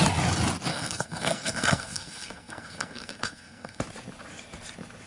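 Cardboard mailer box being torn open along its seam, paper and cardboard ripping for about two seconds. A single sharp click follows a little later.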